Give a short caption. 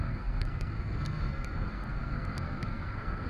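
Motorcycle engine running steadily at cruising speed, with a dense rumble of wind and road noise and scattered sharp ticks.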